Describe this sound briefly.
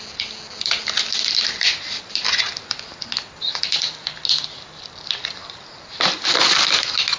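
Foil-and-plastic blister pack of tablets being handled and pressed open: irregular crinkling and crackling with sharper tearing pops.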